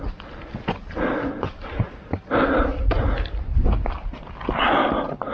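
Footsteps on a rocky trail of stone steps and loose gravel, with a short sharp click every fraction of a second, over the steady hard breathing of a hiker climbing.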